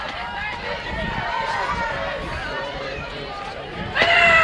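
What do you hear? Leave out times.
Distant voices of softball players and spectators calling out and chatting across the field, with scattered sharp ticks and a steady low rumble underneath.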